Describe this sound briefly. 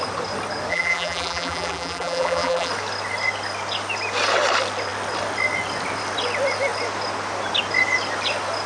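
Bushveld soundscape: several birds calling with short, sharp down-slurred notes and chirps scattered throughout, over a high, evenly pulsing insect trill and a steady low hum.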